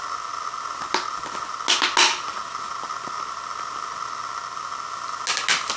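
Sharp plastic clicks from a Blu-ray keep case as the disc is pressed and prised off its snap-in centre hub: one click, then a quick group of three about one and a half seconds in, the loudest, and two more near the end, over a steady hiss.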